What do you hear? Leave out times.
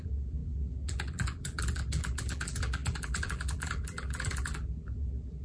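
NuPhy Air75 low-profile mechanical keyboard with clicky blue switches being typed on fast.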